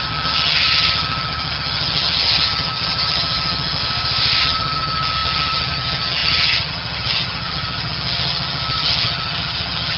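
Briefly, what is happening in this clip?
Small gasoline engine of a pressure washer running steadily.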